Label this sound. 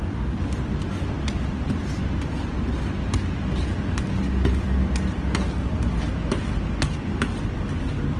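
metal spatula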